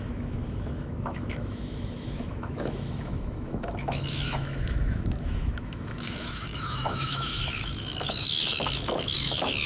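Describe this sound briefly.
Hobie Mirage pedal-drive kayak being pedalled.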